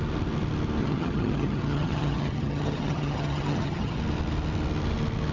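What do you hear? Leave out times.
Piper J-3 Cub's engine and propeller running steadily in cruise flight, heard from inside the open cockpit with a rush of air over it.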